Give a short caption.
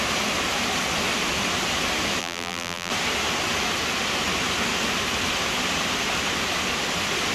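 Steady rush of falling water from a waterfall, an even, unbroken roar.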